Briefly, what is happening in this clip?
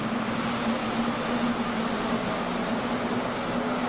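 Industrial powder-coating curing oven running with its doors open.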